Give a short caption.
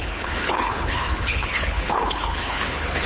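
Tennis balls struck by rackets in a long baseline rally.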